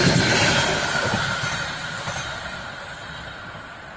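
Passenger coaches rolling past on the rails and receding, the wheel-on-rail noise fading steadily away as the end of the train goes by, with a thin high wheel squeal that sinks slightly in pitch as it fades.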